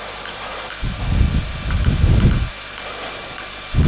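Several sharp computer-mouse clicks, two of them in quick succession like a double-click, as a text field is clicked into and its text selected. A low rumble comes in about a second in and stops a little before the end.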